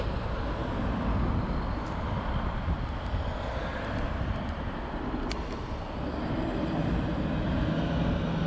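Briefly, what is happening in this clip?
City road traffic: cars and buses driving past, engine and tyre noise over a steady low rumble.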